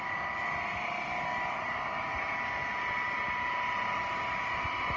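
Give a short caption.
Workshop machinery running steadily, a constant motor hum with a high whine.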